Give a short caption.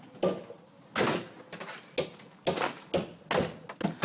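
Irregular knocks, thuds and clunks against the metal body of a Volkswagen Golf as its interior is stripped out.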